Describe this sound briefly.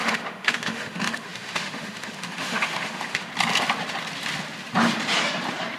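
Excavator tearing into a house: irregular crashes and cracking of breaking wood and roofing.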